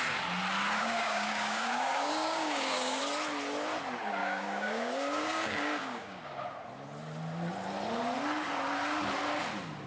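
Nissan S13 drift car's engine revving up and down through a slide, with its rear tires squealing and spinning into smoke. The revs and the squeal ease off a little past halfway, then climb again before falling away at the end.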